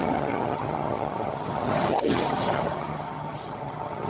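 A golf driver swung off the tee: a short swish of the club, then one sharp crack as the driver face strikes the ball, about two seconds in.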